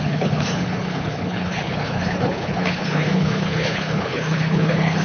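Steady low hum of a motor vehicle engine running at idle, with a few faint crunching clicks from a cat chewing dry kibble.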